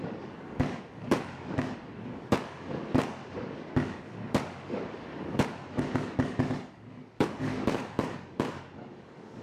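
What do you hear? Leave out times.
A 50-shot 1.25-inch firework cake firing in sequence.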